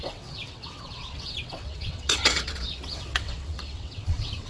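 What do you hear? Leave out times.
Chicks peeping nonstop in quick, high, falling chirps, with a hen clucking now and then. A couple of sharp clinks of spoons on plates stand out late on.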